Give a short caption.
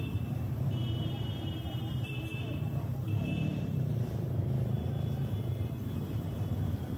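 Gas welding torch flame burning steadily as it welds the seam on a car shock absorber's steel top, a continuous rushing noise, with short high tones coming and going over it.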